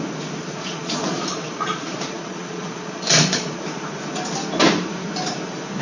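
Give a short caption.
A few knocks of pots and pans.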